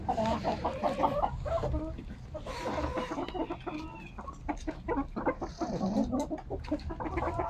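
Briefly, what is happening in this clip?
Domestic chickens clucking.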